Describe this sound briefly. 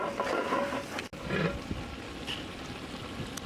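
Thick cauliflower-and-tomato curry bubbling and sizzling in a large metal pot while a ladle stirs it, with occasional clinks of the ladle against the pot.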